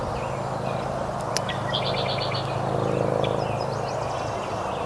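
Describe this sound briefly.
Outdoor ambience.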